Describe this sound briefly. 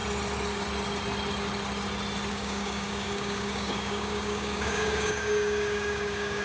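Scania P400 crane truck's diesel engine running while it drives the hydraulics of the truck-mounted loader crane as the boom is raised and extended: a steady drone with a humming tone.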